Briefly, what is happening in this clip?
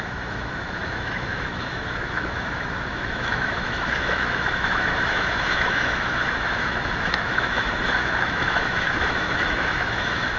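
Steady rush of river water past a paddled kayak.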